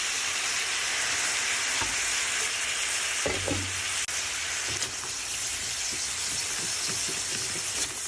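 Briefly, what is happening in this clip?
Pork, onion and bell peppers sizzling loudly in a hot oiled wok, with a spatula stirring and scraping the pan now and then.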